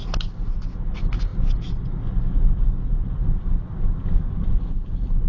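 Car driving on snowy streets: a steady low rumble of engine and tyres, with a few short sharp clicks between about half a second and one and a half seconds in.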